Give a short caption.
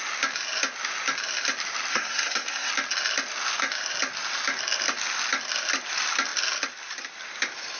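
Home-made crawler robot built from an internal DVD drive mechanism, running.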